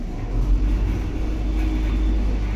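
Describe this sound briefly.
Evans passenger lift car travelling down between floors.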